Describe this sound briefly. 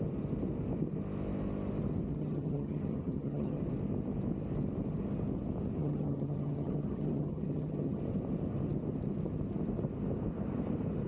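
Vespa GTV 300 scooter's single-cylinder engine running steadily on the move, with wind noise on the microphone.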